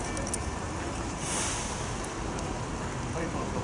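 Street ambience of a town square: indistinct chatter of passers-by over a low, steady traffic rumble, with a few faint clicks near the start and a brief hiss about one and a half seconds in.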